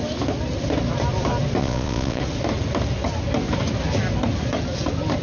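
Metal spatula clanking and scraping against a wok as food is stir-fried, in quick irregular strikes about two or three a second, over a steady background din.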